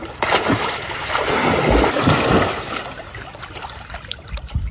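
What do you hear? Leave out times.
Swimming-pool water splashing and sloshing around the camera as a swimmer moves through it underwater.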